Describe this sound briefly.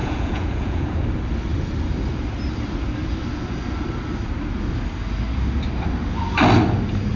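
Heavy diesel earthmoving machinery running steadily.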